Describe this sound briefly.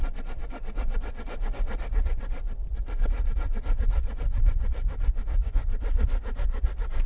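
Silky folding pruning saw rasping through a dead wooden limb in rapid back-and-forth hand strokes.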